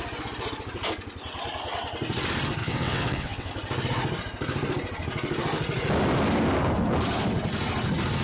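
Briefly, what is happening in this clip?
Small engine of a ride-on vehicle running loudly as it drives on a wet street.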